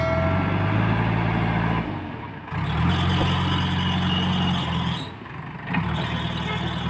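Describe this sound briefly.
JCB backhoe loader's diesel engine revving up and down in repeated pulses as the front loader bucket scoops and lifts brick rubble.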